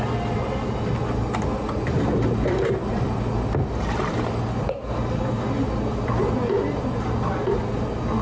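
Work clatter behind a café counter: scattered knocks and clicks of cupboard doors, cups and utensils being handled, the sharpest about three and a half and five seconds in, over a steady low hum of equipment.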